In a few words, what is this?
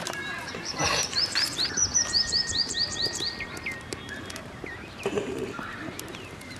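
bird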